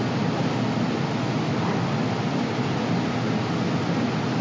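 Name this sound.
air conditioning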